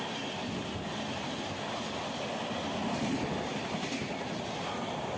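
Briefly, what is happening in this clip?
Passenger train of LHB coaches behind an electric locomotive passing at speed, a loud steady rush of wheels on rail.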